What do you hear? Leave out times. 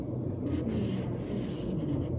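Felt-tip marker rubbing on notebook paper in short colouring strokes, over a steady low hum.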